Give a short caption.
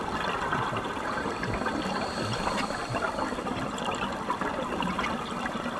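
Muffled underwater sound through a camera's waterproof housing.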